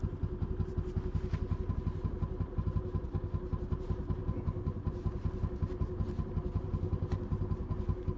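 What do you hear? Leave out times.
Honda Navi scooter's small single-cylinder four-stroke engine running at a steady speed, heard from on the scooter as it rides.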